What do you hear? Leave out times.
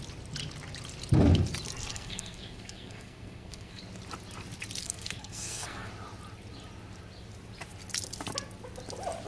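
Water from a small tap on a water tank splashing and dripping as hands are washed and water is splashed onto the face.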